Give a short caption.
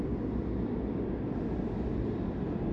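New York City Subway A train of R46 cars rumbling into an underground station.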